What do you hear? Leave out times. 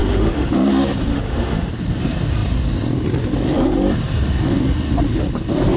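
Motocross bike engine heard from on board.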